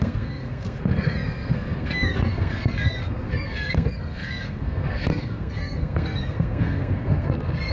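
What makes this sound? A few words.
fireworks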